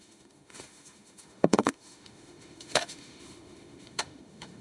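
A few sharp clicks and knocks of hands handling a camera and tools, with a quick run of clicks about two seconds in, over a faint low hum.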